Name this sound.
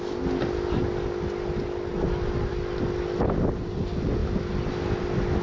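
wind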